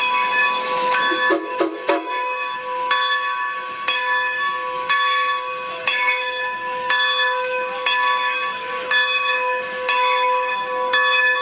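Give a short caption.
Bell of Baldwin 2-10-0 Decapod steam locomotive No. 90 ringing steadily, struck again and again at an even pace, over a hiss of steam, as the locomotive gets ready to start.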